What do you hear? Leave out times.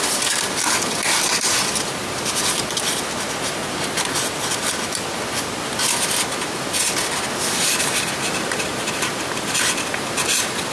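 Copper tissue foil being folded and creased by hand: crisp rustling and crinkling with scattered sharp crackles.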